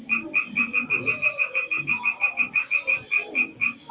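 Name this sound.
animal call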